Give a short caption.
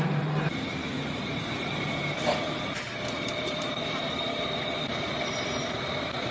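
Dough sheeting machine in a noodle factory running.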